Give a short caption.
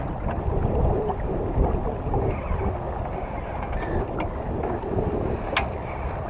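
Wind buffeting the microphone aboard a sailing yacht under way, a steady rushing noise.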